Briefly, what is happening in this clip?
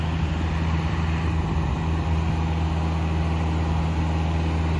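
The engine powering a Foley Belsaw circular sawmill runs steadily, with the large circular blade spinning free between cuts. The drone holds an even pitch, with no loading or bogging from a cut.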